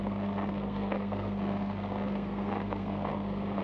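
Steady low hum with an even hiss: the background noise of an old film soundtrack, with no other sound over it.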